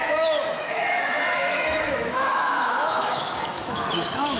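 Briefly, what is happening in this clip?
Basketball bouncing on a hardwood gym floor during live play, mixed with spectators' voices, all echoing in a large gymnasium.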